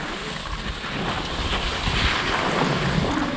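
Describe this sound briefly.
Wind rushing over the camera microphone while skiing downhill, with skis scraping and chattering over firm, chopped-up snow.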